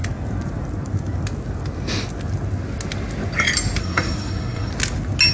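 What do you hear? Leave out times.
Cutlery clinking and scraping on china plates and cups during a meal: scattered sharp clinks, a few with a short ring.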